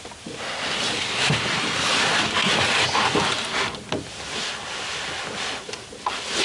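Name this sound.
fishing reel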